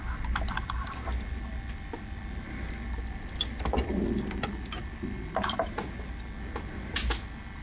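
Scattered faint clicks and taps from small die-cast toy cars and cardboard packaging being handled on a desk, a few sharper ones about halfway through.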